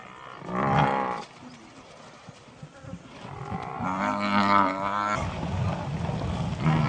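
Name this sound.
buffalo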